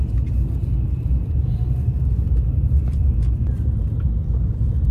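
Steady low rumble of a Shinkansen bullet train running at speed, heard from inside the passenger cabin, with a few faint clicks from plastic bento packaging being handled.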